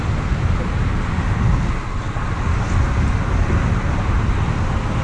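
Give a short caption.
Wind buffeting the camera microphone over open water: a steady low rumble.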